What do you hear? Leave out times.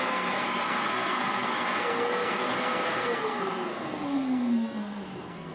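A wet-extraction upholstery vacuum running with a steady whooshing whine.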